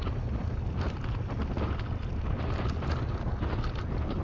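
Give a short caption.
Wind buffeting the camera microphone, a steady low rumble, while a mountain bike rides fast down a dirt forest trail, with frequent short knocks and rattles from the bike jolting over bumps.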